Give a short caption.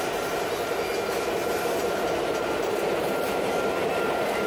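Freight train of tank cars rolling past close by.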